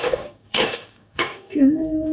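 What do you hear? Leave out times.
Metal spoon and fork scraping and clanking against a glass baking dish and a stainless steel pot, a run of sharp irregular clinks.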